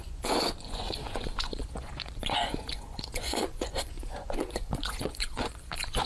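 Close-miked noodle slurping and chewing. A slurp at the start gives way to wet chewing with many small mouth clicks, and another slurp comes near the end.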